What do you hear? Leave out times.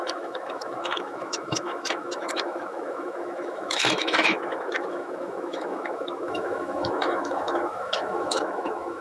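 Scattered clicks and knocks of plastic parts being handled as an electric mosquito racket's handle is put back together around its circuit board, with a few louder double clicks, over a faint steady hum.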